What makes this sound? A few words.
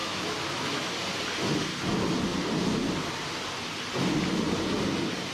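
water spray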